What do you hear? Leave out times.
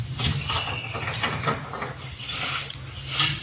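A steady, high-pitched drone of insects, broken by irregular thuds and knocks as oil palm fruit bunches are pitched up into a truck's cargo bed.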